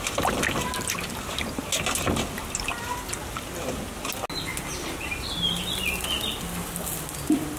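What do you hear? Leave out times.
Chickens clucking with small birds calling, over scattered knife clicks and scrapes as a green mango is peeled.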